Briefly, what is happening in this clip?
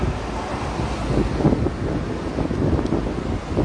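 Busy town street: vehicle engines running and passing, with snatches of people's voices nearby.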